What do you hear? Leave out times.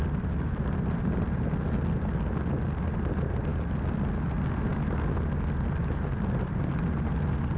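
Light aircraft's piston engine droning steadily in level flight, heard from a camera under the wing with heavy wind rush buffeting the microphone.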